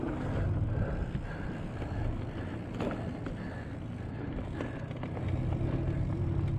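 Hardtail mountain bike rolling along a dirt trail: steady tyre rumble and rattle of the unsuspended bike, with a sharp knock about three seconds in.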